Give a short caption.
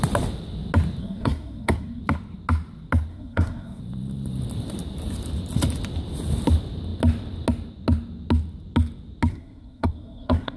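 Gerber Bear Grylls Ultimate fixed-blade survival knife chopping into a wooden log.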